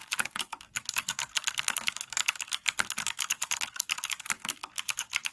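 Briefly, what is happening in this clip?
Fast, continuous typing on a Cherry MX Board 1.0 TKL mechanical keyboard with clicky Cherry MX Blue switches: a dense patter of sharp key clicks, broken by a couple of brief pauses.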